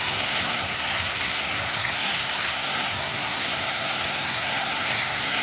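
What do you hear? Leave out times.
Demolition derby cars' engines running together, a steady loud din with no distinct crashes.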